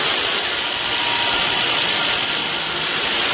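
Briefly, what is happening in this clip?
Sawmill band saw running.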